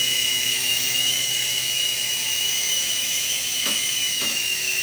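Toy RC helicopter hovering: a steady high whine from its small electric motors and rotors that wavers slightly in pitch. Two brief knocks come about four seconds in.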